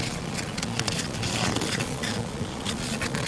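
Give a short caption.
Hands stretching and rubbing black vinyl covering over a foam-padded dashboard: a scratchy rubbing and rustling with many small crackles as the material is pulled and smoothed.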